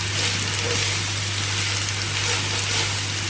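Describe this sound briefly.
Butter sizzling in a hot cast-iron skillet.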